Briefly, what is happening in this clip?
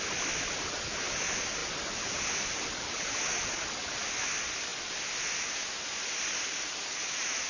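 Steady hiss of noise.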